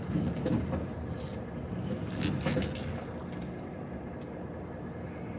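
A lorry's diesel engine running low and steady, heard from inside the cab, with a few clunks and rattles in the first half.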